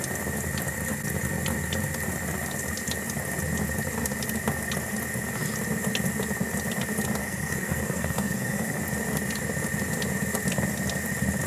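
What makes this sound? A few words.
faucet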